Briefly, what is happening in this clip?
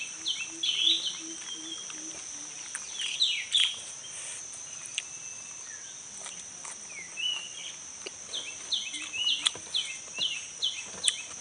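Close eating sounds: mouth and chewing clicks and fingers on a metal tray as rice and fish are eaten by hand. Behind them is a steady high insect drone.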